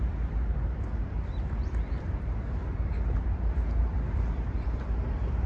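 A few short, high, rising bird chirps over a steady low rumble of city background noise.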